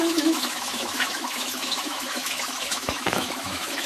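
Running water, a steady, even rush with no letup.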